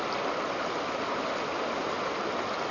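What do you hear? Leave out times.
Shallow river running steadily over rounded stones and boulders, heard close to the water's surface.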